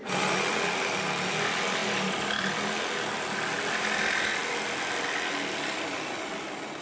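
Old electric jigsaw, fitted with a narrow fine-toothed Makita blade, cutting through a pine board with a steady sawing buzz. The buzz starts abruptly just under half a second in and tapers off near the end.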